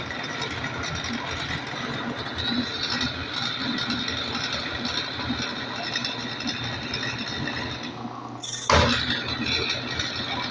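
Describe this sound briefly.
Bench drill press running with a 22 mm spade bit boring into a wooden board.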